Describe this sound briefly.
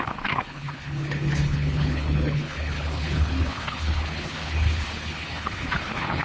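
Yamaha motorcycle engine running under way on a wet road.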